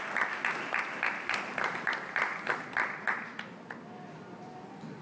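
Audience clapping, with loud sharp claps close by at about three to four a second, dying away about three and a half seconds in.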